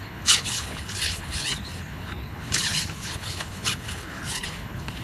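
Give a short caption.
Scattered light clicks and rustles of a fishing pole and its line being handled, over a low rumble of wind on the microphone.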